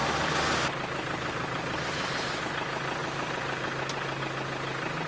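Kubota L4701's four-cylinder diesel engine running steadily as the tractor drives. About half a second in, the sound changes abruptly to a closer, steady running of the engine.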